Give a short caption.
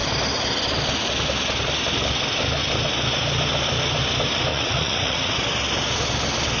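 Ford 641 Workmaster tractor's four-cylinder gasoline engine running steadily in neutral at low throttle on wood gas from a gasifier, with its air mixing valve being reopened after the engine flooded a little.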